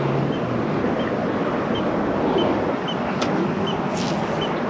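Steady wind and water noise on an open lake, with a low hum, likely the kayak's electric trolling motor, that stops about a second in.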